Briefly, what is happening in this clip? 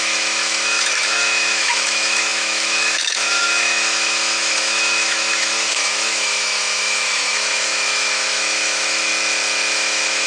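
Kubota compact tractor's diesel engine running steadily while it powers the backhoe, its pitch sagging briefly several times as the hydraulics take load.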